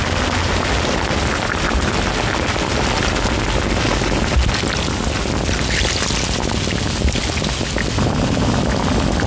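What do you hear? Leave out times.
Beef ribs and aged kimchi simmering in a cast-iron pot-lid griddle, the braising liquid bubbling and sizzling steadily.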